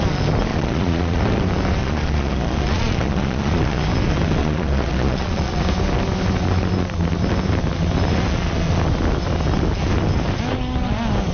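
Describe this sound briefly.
Quadcopter drone's motors and propellers whirring steadily, with the pitch wavering up and down as the throttle changes during the descent.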